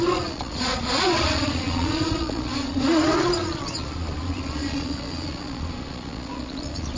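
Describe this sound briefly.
Flyduino Nanoquad's tiny motors and propellers buzzing in a high, insect-like whine, its pitch wavering up and down.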